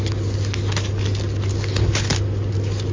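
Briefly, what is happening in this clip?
A steady low hum with scattered faint clicks and crackles.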